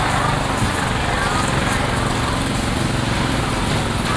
Huamei Market, Xitun Dist., Taichung City - walking in the Evening market
walking in the Evening market, Traffic sound
29 April 2017, 18:22